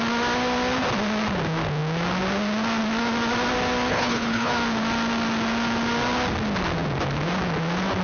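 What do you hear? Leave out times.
Autocross race car engine heard from inside its cockpit, very loud, revving up over and over and dropping back sharply at each gear change or lift for a corner.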